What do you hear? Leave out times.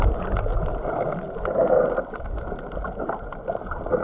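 Muffled underwater wash of moving water, with many faint clicks and crackles throughout.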